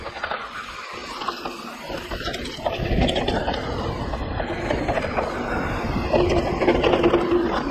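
Mountain bike rolling fast down loose dirt singletrack: tyres crunching over the dirt, the chain and frame rattling, and wind buffeting the helmet camera's mic. It gets louder about two and a half seconds in, with a short steady whine around six and a half seconds in.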